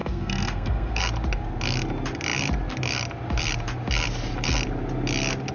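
A hand socket ratchet wrench is worked back and forth, its pawl clicking in about ten short rattling bursts, roughly two a second. The bursts stop shortly before the end.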